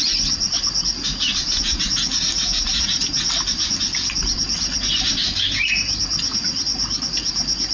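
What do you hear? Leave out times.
Steady high-pitched chorus of insects droning in the vegetation, with scattered small clicks and rustles from hands pulling apart food on a banana leaf.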